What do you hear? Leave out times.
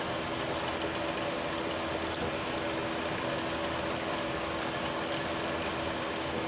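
Steady mechanical hum of a running motor with a constant low tone, and a few faint clicks.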